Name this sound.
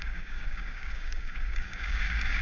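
snowboard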